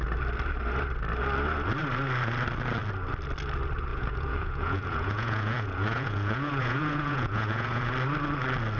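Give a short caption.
Motocross bike engine at full race pace, revving up and falling back again and again. Heard close up from the rear fender, over the noise of the rough ride.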